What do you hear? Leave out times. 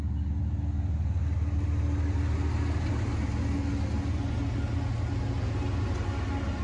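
Norfolk Southern freight train's lead GE ES40DC locomotive sounding its air horn.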